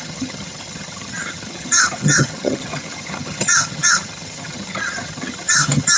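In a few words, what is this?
crow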